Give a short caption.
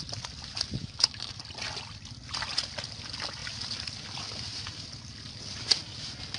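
Hands sloshing and squelching in shallow mud and water while tugging at water hyacinth plants, with a few sharp clicks or snaps.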